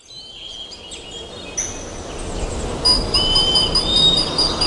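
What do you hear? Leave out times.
Silence.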